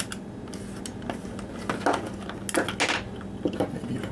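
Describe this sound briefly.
Clicks and knocks of a Black & Decker Firestorm drill's plastic housing halves being handled and pressed together on a wooden workbench.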